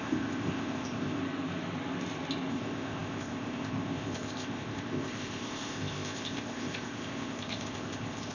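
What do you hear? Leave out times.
Batter-coated agati (bok phool) fritters deep-frying in hot refined oil in a kadai over a medium gas flame: a steady sizzle.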